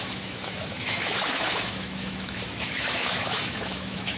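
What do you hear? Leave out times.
Rhythmic water sloshing.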